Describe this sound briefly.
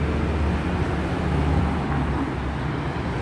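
City street traffic, with motor scooters riding past: a steady low rumble of engines and tyres.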